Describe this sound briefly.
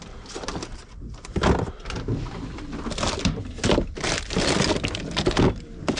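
Hands rummaging through a plastic storage bin of hardware and packaged parts.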